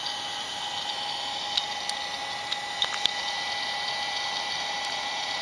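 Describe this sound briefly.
Steady whirring hiss with several faint high whine tones and a few sharp light clicks, from an opened Macintosh Classic computer running.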